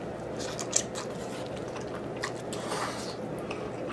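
Close-up mouth sounds of eating noodles: a few wet smacking clicks about a second in, then a short slurp about three seconds in.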